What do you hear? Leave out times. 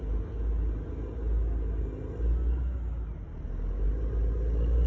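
Heavy diesel snow-removal machines, a road grader and a snow blower, working the street.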